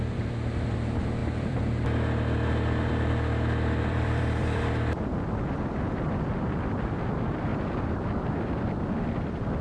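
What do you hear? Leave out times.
Motorboat running at speed.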